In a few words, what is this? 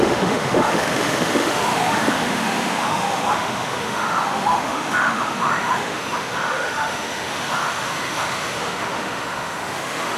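street traffic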